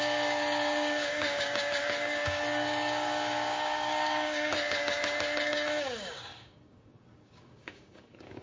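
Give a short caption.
Electric blade coffee grinder running steadily as it grinds dried moringa leaves to powder.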